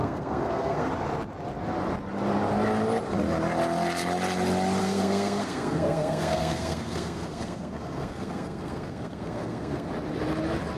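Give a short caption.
Koenigsegg Agera R's 5.0-litre twin-turbo V8 accelerating hard, its engine note climbing through the gears.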